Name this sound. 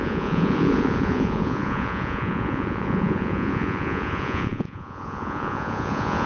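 jet airliner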